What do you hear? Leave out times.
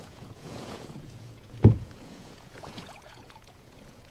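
Small handling sounds aboard a fishing kayak.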